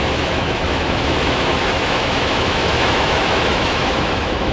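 Heavy downpour on a moving Hino Profia heavy truck: a steady hiss of rain and wet-road spray over the low drone of the truck running.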